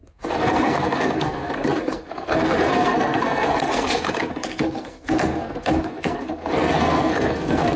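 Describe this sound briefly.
Marbles dropping off a wooden slope into a tub of thick red gel.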